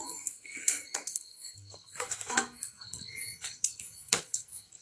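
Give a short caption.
Scattered light clinks and taps of a knife and fingers against an aluminium basin as a small carcass is cut up in it, with soft wet handling sounds.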